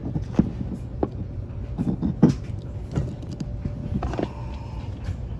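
Scattered small clicks and taps of a screwdriver and metal parts as the small cover screws of an Echo SRM-2620 trimmer's carburetor are driven in. The sharpest clicks come right at the start and about two and a half seconds in.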